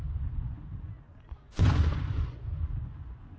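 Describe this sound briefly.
Aerial firework shells bursting.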